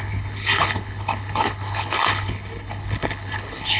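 Sticker sheet and paper being handled: soft rustles and scrapes as stickers are worked off their backing, with a sharper crackle a little over two seconds in.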